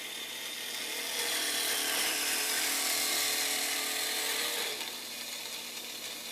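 Ellis 1600 metal-cutting bandsaw running, its blade cutting steadily through square metal tubing at a miter angle. The cutting is loudest through the middle and a little softer from about five seconds in.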